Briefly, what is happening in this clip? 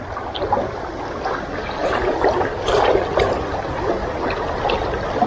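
Shallow river rippling and flowing steadily, with a few light clicks from hands handling fishing line and a soft-plastic lure.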